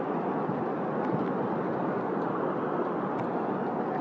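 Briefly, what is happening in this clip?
Steady, even wash of ambient noise from a vast crowd of pilgrims in an open courtyard during rain, with a few faint clicks.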